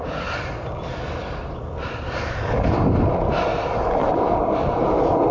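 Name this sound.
skateboard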